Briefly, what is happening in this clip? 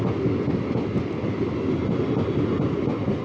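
Passenger train coaches rolling past at speed, wheels clattering over rail joints in a rapid, steady clickety-clack over a heavy rumble.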